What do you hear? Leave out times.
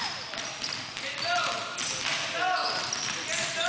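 Pickup basketball on a hardwood gym floor: the ball bouncing repeatedly, sneakers squeaking in short high chirps, and players calling out, all echoing in the large gym.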